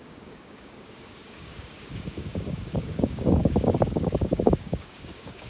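Footsteps hurrying over sandy dirt towards the phone. They come in about two seconds in and get louder and closer, with wind rumbling on the microphone.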